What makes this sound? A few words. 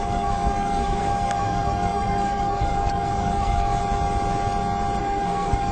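hum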